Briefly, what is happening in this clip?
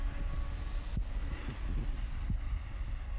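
Magirus-built Eurofire 4x4 fire engine driving past on a wet road.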